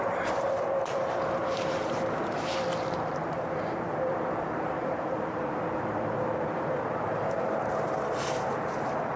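Footsteps crunching through dry leaf litter and brush, a few in the first seconds and again near the end, with one sharp click about a second in, over a steady low hum.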